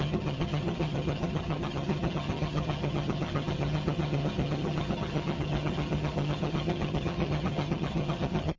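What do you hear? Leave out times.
1874 John Fowler steam ploughing engine running.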